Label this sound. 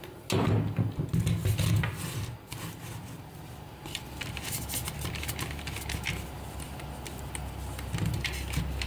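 electric screwdriver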